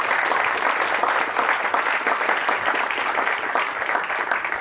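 Audience applauding, a dense mass of hand claps that eases off slightly near the end.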